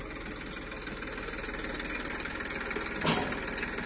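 Diesel tractor engine running steadily as it powers a hydraulic back-loader. About three seconds in there is a brief rush of noise as a bucket-load of dung is dumped into the trolley.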